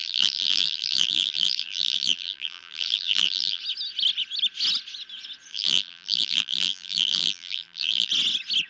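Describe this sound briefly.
Young ospreys on the nest calling: runs of shrill, rapid chirps that repeat with short breaks.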